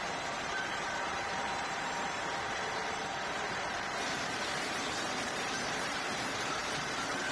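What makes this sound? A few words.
factory machine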